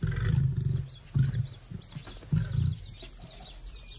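Young lions growling low: three short growls in the first three seconds. Birds chirp faintly over the second half.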